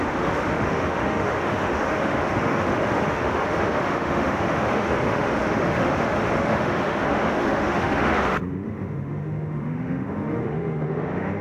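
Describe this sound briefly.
Heavy wind rush over a motorcycle-mounted camera at track speed.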